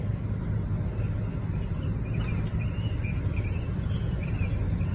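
Steady low rumble heard from inside a car, with faint, scattered bird chirps above it.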